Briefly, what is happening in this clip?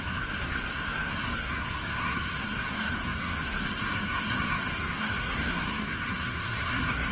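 Steady, muffled rumble and hiss of a motor scooter on the move: its engine running with wind and road noise.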